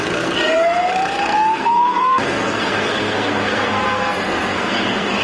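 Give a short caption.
Street traffic.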